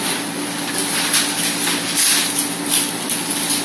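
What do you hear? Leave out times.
Thin Bible pages being leafed and turned by hand: a string of short, irregular papery rustles over a steady low hum.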